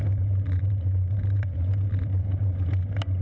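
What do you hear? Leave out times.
Riding noise from a bicycle, picked up by a seat-post-mounted GoPro Hero 2 in its housing: a loud, steady low drone and rumble as the bike rolls along pavement, muffled in the highs, with small knocks from bumps and joints in the path.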